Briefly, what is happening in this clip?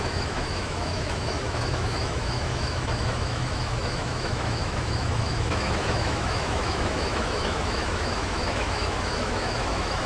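Insects trilling steadily, a rapid pulsing high-pitched buzz over a steady hiss of forest ambience.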